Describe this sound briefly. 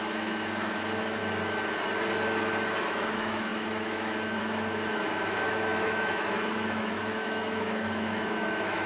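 An electric motor running steadily.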